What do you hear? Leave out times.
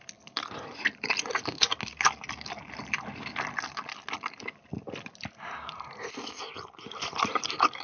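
Close-miked eating sounds: a person chewing and biting into potato dumplings and ramen noodles with soft tofu, with wet mouth clicks.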